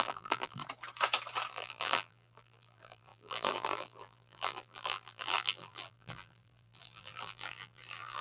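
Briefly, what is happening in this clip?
Parchment paper and card rustling and scraping in irregular bursts as they are handled, over a steady low hum.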